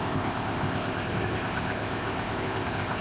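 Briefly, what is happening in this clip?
1964 Massey Ferguson 35 tractor engine running steadily as it pulls a mounted plough through the ground, with occasional sharp knocks and rattles.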